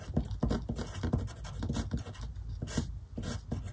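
Pencil writing on paper: a run of faint, quick scratchy strokes as figures are written out.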